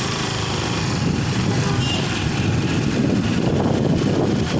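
Engine of a moving vehicle running, with wind and road rumble that grow louder from about a second in.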